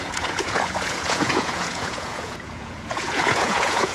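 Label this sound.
waves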